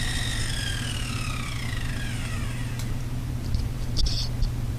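Milling-machine spindle whining steadily, then winding down in pitch over a couple of seconds as it is switched off after the finishing pass, over a steady low motor hum, with a few sharp clicks near the end.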